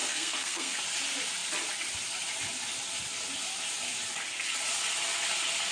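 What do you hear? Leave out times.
Foli fish pieces, salted, deep-frying in hot oil in a steel kadai.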